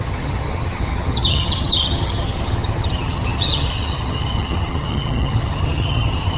Wik, Kiel, Deutschland - Forest near city
Evening in the forest on the outskirts of Kiel: many birds, a helicopter, one barking dog, some very distant cars, some low frequency rumbling from ships on the nearby Kiel Canal and the omnipresent buzzing of the city and the traffic.
Zoom F4 recorder, two DPA 4060 as stereo couple
Kiel, Germany, 28 March 2017